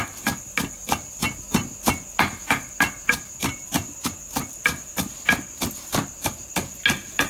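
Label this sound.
mortar and pestle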